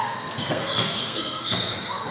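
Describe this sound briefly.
Basketball game sounds on a hardwood gym floor: the ball thudding as it is dribbled, sneakers squeaking in short high chirps, and players' short shouts.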